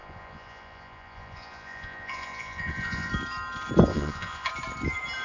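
Wind chime ringing: several metal tones at different pitches struck one after another from about one and a half seconds in, each left to ring and overlapping the others. Low rumbling thumps sound under them, the loudest about three and a half seconds in.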